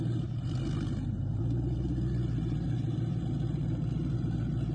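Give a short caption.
The engines of a Cigarette Racing go-fast speedboat running with a loud, steady, deep rumble at idle while the boat moves slowly.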